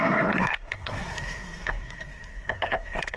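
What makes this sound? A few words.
shotgun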